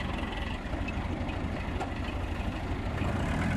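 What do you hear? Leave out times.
Case 580D backhoe loader's diesel engine running under load as it drags a bogged forklift out of soft ground.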